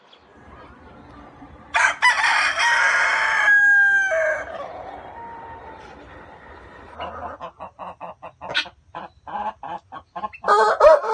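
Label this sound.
rooster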